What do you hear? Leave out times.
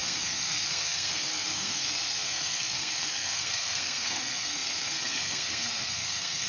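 Hot oil sizzling steadily in a frying pan.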